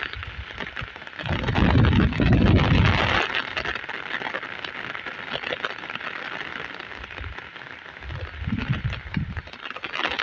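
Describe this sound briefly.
Wading through shallow floodwater.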